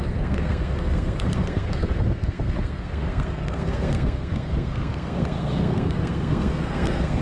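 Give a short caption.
Wind buffeting the microphone while riding an automatic scooter, over the steady low rumble of the engine and road, with scattered light ticks.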